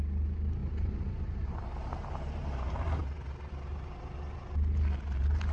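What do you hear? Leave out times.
A car's engine hums low and steady while its tyre rolls slowly over snacks laid on asphalt and crushes them.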